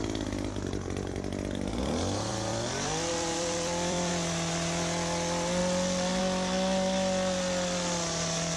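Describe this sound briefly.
ECHO PAS2620 two-stroke power head driving an articulating hedge trimmer attachment through a hedge.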